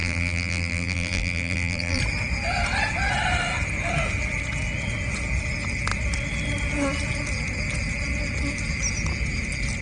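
A rooster crows once, about one and a half to three and a half seconds in, over a steady high-pitched insect drone.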